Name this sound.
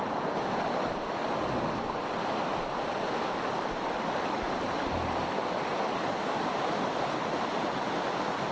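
river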